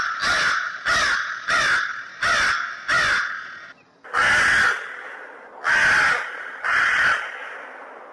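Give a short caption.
Crows cawing loudly. The caws come in quick bursts of four or five with short pauses between.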